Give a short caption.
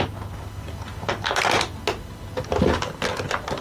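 Plastic water bottle crackling and clicking in irregular bursts as a kitten bats and bites at it.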